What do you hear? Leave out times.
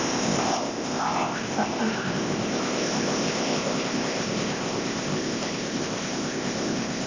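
Steady rush of river whitewater churning over rocks in a rapid.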